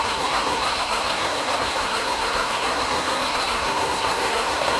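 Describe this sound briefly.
Starter motor cranking a Mercedes CLK's M271 four-cylinder engine.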